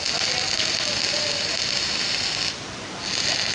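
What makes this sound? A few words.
vape coil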